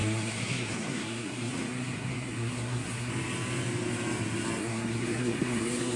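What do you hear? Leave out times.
A pack of 150cc four-stroke underbone race motorcycles running hard, several engines at once, their pitches sweeping up and down as they rev and shift.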